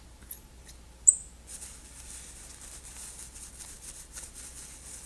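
Soft paper-towel rustling as a fresh-glued fly is wiped off in the vise, with a short high squeak about a second in.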